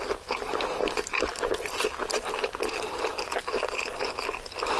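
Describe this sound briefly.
Close-miked eating of a thick burger with a toasted bun: bites and chewing, full of quick crisp crunches and crackles.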